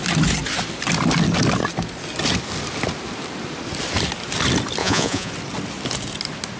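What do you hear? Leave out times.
Rustling with scattered clicks and knocks, in irregular bursts, from camping gear being picked up and carried by hand.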